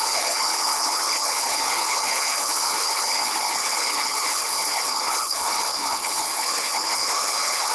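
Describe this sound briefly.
Homemade power tool driven by an old washing-machine motor, running steadily while working material with a rough, abrasive scraping over a constant high whine. The sound starts and cuts off abruptly.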